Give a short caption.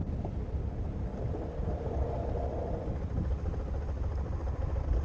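Kawasaki Vulcan 1500 Nomad's V-twin engine running under way, with heavy wind rumble on the microphone. The engine note rises and falls as the speed changes.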